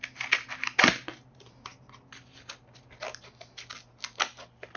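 A small mail parcel being opened by hand: irregular crinkling and rustling of the packaging, with one louder knock about a second in.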